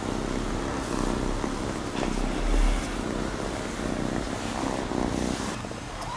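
Ginger kitten purring steadily while its head is scratched, with a low bump about two and a half seconds in.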